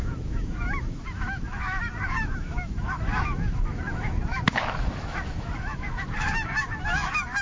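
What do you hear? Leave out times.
A large flock of wild geese calling in flight.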